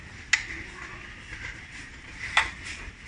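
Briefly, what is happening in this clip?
An Allen key working the front mudguard bolt on a Bajaj Pulsar 150's fork leg, turned by hand.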